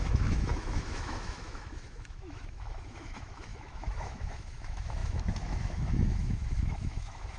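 Wind buffeting the microphone in an uneven low rumble, over the splashing of people swimming and wading in a pond.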